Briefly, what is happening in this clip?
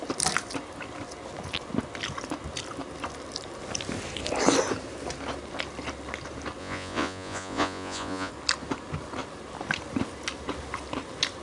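Close-miked eating by hand: chewing and mouth sounds, the wet squish of rice and dal being mixed with the fingers on a metal plate, and a few louder crunches of fried papad.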